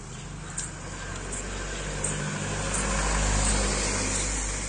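A motor vehicle passing on a wet road: its engine hum and tyre noise swell to a peak about three and a half seconds in, then fade.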